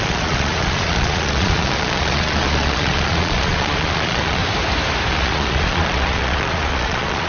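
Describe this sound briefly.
Steady rain pouring onto the ground and foliage, a loud even hiss.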